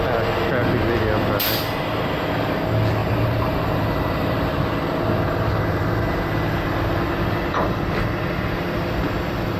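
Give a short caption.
Heavy rotator wrecker's diesel engine running steadily while its boom holds and lifts the loaded trailer, with a few sharp metallic clicks.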